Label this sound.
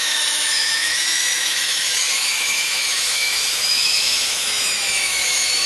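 polisher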